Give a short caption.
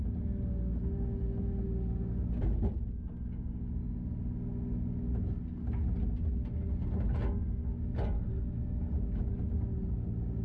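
Diesel engine of a working machine running steadily, with scattered knocks and clanks throughout.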